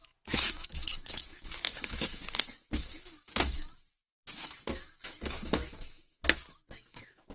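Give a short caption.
Sealed cardboard trading-card hobby boxes being handled and moved on a tabletop: a string of knocks and thunks with stretches of scraping and crinkling between them.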